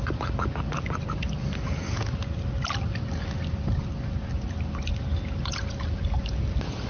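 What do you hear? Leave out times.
Pool water lapping and splashing lightly around a baby's inflatable float, with scattered small splashes over a steady low rumble.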